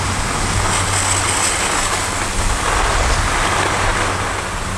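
Steady rushing noise of wind on the microphone and skis sliding over packed snow, with a low steady hum underneath.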